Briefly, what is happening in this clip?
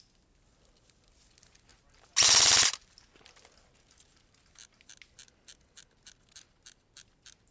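Airsoft electric rifle (G&P MK18 replica) firing full-auto.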